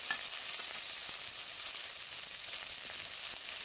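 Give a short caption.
Potato wedges and drumstick (moringa) pieces sizzling steadily in hot oil in an iron wok, with the occasional scrape and knock of a metal spatula stirring them.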